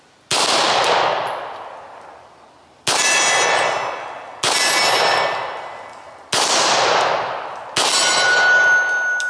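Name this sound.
pistol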